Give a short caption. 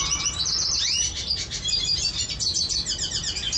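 Caged red siskins singing: fast, high trills alternating with short sweeping chirps, several birds overlapping almost without pause.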